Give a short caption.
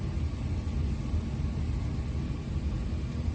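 Bus running along a road, heard from inside the cabin.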